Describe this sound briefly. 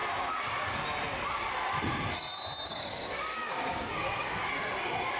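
Crowd of spectators talking and calling out in an echoing school gym during a basketball game, with a basketball bouncing on the hardwood floor.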